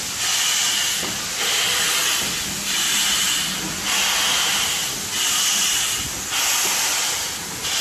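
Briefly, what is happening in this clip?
Steam locomotive.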